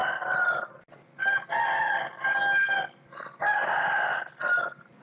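Rooster crowing: about four crows of roughly a second each, one after another.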